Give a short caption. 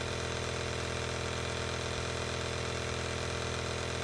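An electric compressor nebulizer running continuously, its compressor giving a steady, unchanging hum with many even overtones.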